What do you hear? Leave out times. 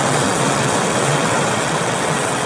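Pacific Ocean surf breaking and washing over rocks, a loud continuous rush of water that swells and eases with each wave.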